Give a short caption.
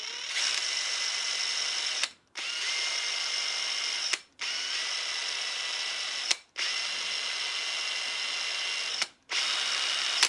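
Metabo power drill with a number 30 bit drilling a hole sized for a 1/8-inch pop rivet.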